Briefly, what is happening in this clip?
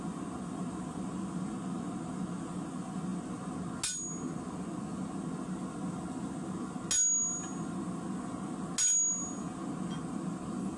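Hammer striking a hand-held chisel on a red-hot square steel bar on an anvil.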